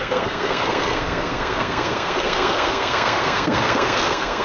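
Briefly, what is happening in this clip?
Wind buffeting the microphone over the rush of water along a sailboat's hull under sail.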